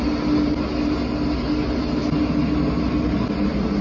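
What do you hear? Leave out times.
Electric potter's wheel running steadily with a constant motor hum while wet clay is thrown on it.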